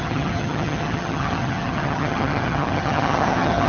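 A van's engine idling with a steady low rumble.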